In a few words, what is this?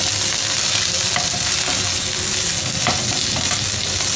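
frying pan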